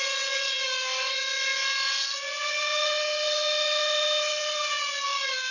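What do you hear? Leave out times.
Bench-mounted router running at full speed with a high, steady whine, its pitch sagging a little as a wooden panel is fed along the fence past the bit.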